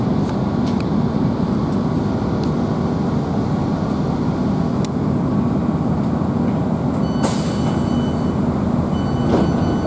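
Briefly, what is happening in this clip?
Inside a GWR Class 165 diesel multiple unit on the move: steady running noise of the underfloor diesel engine and the wheels on the rails.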